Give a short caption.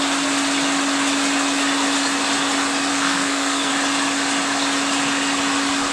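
Reef aquarium pumps and circulating water running: a steady hiss with a constant hum underneath.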